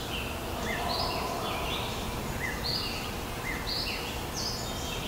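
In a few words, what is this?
spoon stirring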